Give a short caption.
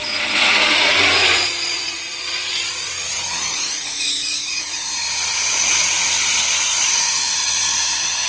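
Electric T-Rex 450 clone RC helicopter flying: the high whine of its motor and spinning rotor blades, rising and falling in pitch as it manoeuvres.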